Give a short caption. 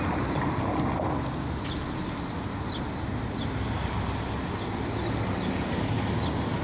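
Street ambience.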